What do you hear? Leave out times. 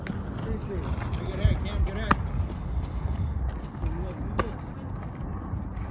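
Indistinct, distant voices of players and spectators over outdoor ambience at a youth baseball game, with a few light, sharp clicks.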